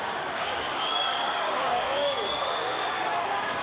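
A crowd of spectators cheering and yelling steadily through a swimming race in an indoor pool arena, with single voices shouting out above the din.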